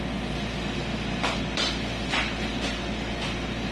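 Metal nail pick scraping under a fungus-damaged toenail: a few short, sharp scrapes, the loudest around the middle, over a steady low hum.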